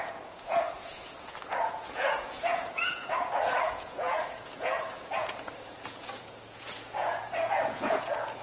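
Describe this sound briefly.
A pack of rabbit beagles bays in quick, repeated barks as they run a rabbit's scent trail, several voices overlapping.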